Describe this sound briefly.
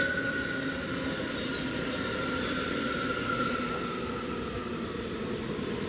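New York City subway trains in a station.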